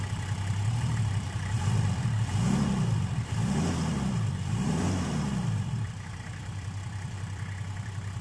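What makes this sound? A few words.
diesel engine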